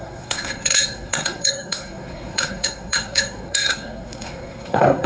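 A metal spoon clinking and tapping against a bowl while ingredients are added: about a dozen sharp, ringing taps at an uneven pace, with a louder knock near the end.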